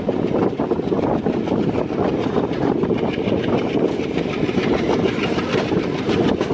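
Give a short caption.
Passenger train running at speed through a curve, heard from an open coach door: a loud, steady rumble of steel wheels on the rails, full of small rapid clicks.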